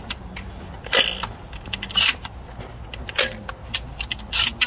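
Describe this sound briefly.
Gunfire on an outdoor shooting range.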